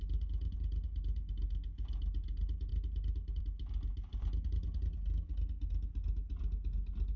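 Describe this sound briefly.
A VW Mk3 Jetta's 2.0-litre 8-valve four-cylinder, with a fully ported head, a large camshaft, a 4-2-1 header and a Magnaflow cat-back exhaust, idling at the tailpipes. The exhaust runs with a deep, uneven pulsing, the lumpy idle of a big cam.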